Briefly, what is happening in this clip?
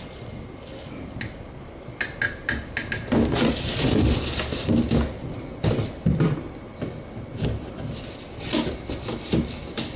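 A cat rummaging in a clear plastic storage box of toys.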